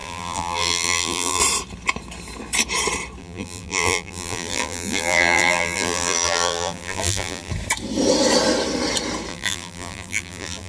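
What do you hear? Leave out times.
Instant cup noodles being slurped and chewed, with chopsticks stirring and scraping in the paper cup.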